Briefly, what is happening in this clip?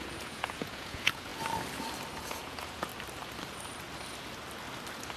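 Steady rain falling on forest foliage and ground: an even hiss with many individual drops tapping close by.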